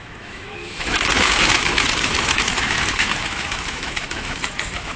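A flock of fancy pigeons flapping their wings: a sudden clatter of many wingbeats starting about a second in and slowly dying down.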